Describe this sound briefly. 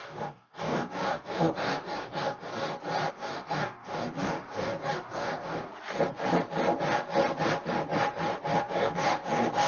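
Handsaw ripping a long board lengthwise, in steady, even back-and-forth strokes.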